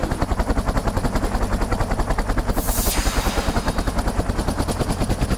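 Helicopter rotor chopping steadily at about a dozen beats a second, with a brief rush of noise about halfway through.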